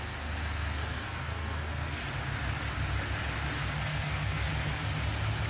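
Low, steady drone of a passing flybridge sport-fishing yacht's inboard engines, with a throbbing beat that sets in after about a second and a half, over a steady hiss.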